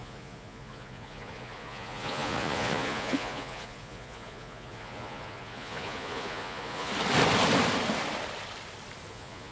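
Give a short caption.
Ocean surf.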